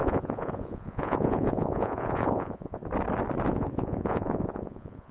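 Wind buffeting the microphone in uneven gusts, easing off near the end.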